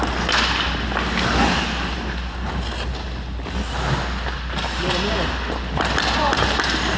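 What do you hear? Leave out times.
Ice hockey play heard from the goal: skate blades scraping the ice, stick and puck knocks, and players shouting.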